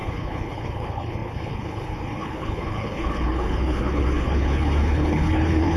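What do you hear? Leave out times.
Motorcycle engine running under way, with wind noise on the helmet-mounted microphone.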